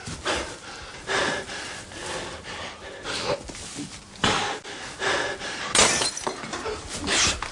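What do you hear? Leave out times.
Two men fighting with their fists: a series of heavy blows and crashes, with grunts and hard breathing.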